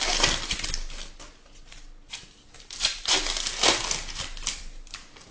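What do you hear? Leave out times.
Foil wrappers of Panini Contenders football card packs being torn open and crinkled by hand: a run of irregular crinkles and tears.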